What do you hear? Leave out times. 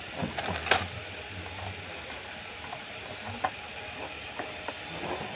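Perforated galvanized steel strips, bolts and nuts clinking and knocking against each other and the wooden table as they are handled and fitted together. The clicks are scattered.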